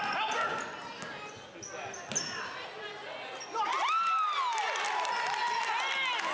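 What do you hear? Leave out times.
Live basketball play on a hardwood gym court: the ball bouncing and sneakers squeaking in short rising-and-falling squeals, with indistinct voices echoing in the large hall.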